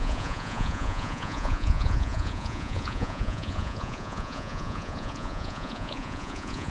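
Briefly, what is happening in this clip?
Creek water flowing steadily, with a couple of low thumps.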